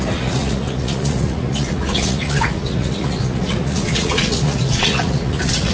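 Kitchen tap running into a stainless-steel sink while a fish is rinsed and handled under the stream, with irregular splashes and drips. A steady low hum sits underneath.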